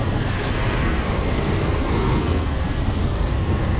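Motorcycle on the move: wind rushing over the microphone with the engine running underneath, a steady noise that stays strongest in the low end.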